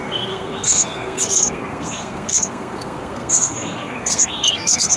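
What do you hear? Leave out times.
House sparrow nestlings begging from inside a wooden nest box: a steady run of short, high, shrill chirps.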